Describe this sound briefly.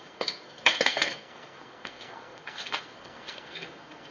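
Hand tools clinking and clattering: a metal torque wrench and socket being set down on brick paving.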